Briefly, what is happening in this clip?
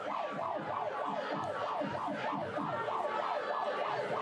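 A siren in fast yelp mode.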